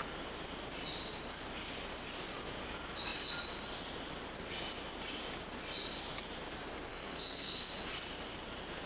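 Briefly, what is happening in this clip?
Rainforest insect chorus: a steady high-pitched drone.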